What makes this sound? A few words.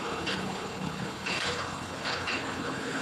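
motorcycle frame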